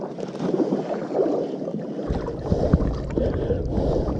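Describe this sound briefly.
Water splashing and sloshing at the shoreline as a hooked smallmouth bass is fought and brought in, in irregular bursts.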